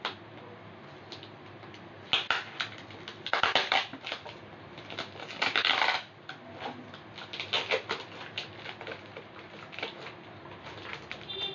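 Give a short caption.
Plastic packaging rustling and crinkling as it is handled and unwrapped by hand, in uneven bursts with several louder crackles.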